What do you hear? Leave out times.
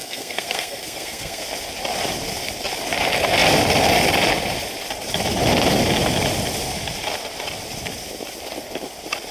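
Wind rushing over the microphone while skiing downhill, mixed with the hiss and scrape of skis on groomed snow.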